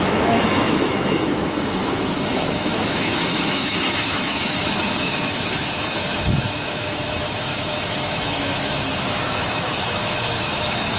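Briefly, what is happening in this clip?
SBB electric passenger trains.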